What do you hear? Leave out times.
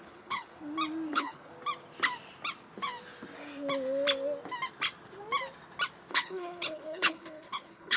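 A toddler's squeaker shoes squeaking with each step.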